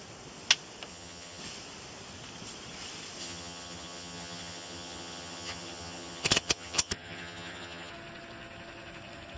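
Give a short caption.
African elephants walking through grass and bush with their footsteps unheard. Over a faint steady background come sharp snaps of twigs and branches breaking.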